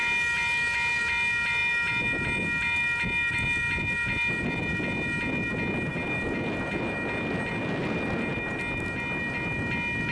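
Grade-crossing bell ringing in steady, evenly repeated strokes as a freight train of tank cars and boxcars rolls past, its wheels rumbling and clacking on the rails, the rumble strongest in the middle.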